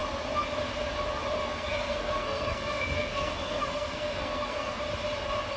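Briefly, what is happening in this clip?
A passenger train passes close by on a curve: an SBB Re 460 electric locomotive and IC2000 double-deck coaches, their wheels rumbling on the rails under steady whining tones.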